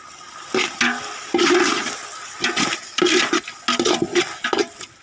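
Metal ladle stirring and scraping thick frying onion-tomato masala around a metal pot, in about eight irregular scraping strokes over a faint steady hiss.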